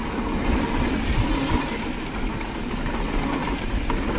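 Bicycles rolling fast down a dirt singletrack: steady tyre and wind rumble, with short rattles and knocks as the bikes go over bumps.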